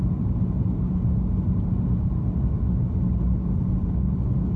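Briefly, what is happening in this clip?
Cabin noise of a Boeing 737-900 descending on final approach: a steady rumble of airflow and its CFM56-7B turbofan engines, with a constant low hum and a fainter higher hum on top.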